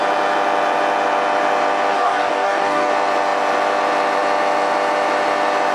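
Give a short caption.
Powered paraglider trike's engine and propeller running steadily in cruising flight: a loud, even drone that holds one pitch throughout.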